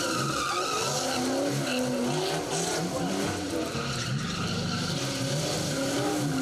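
A car doing donuts: the engine revs hard, its pitch rising and falling over and over, while the spinning rear tyres squeal and skid across the pavement.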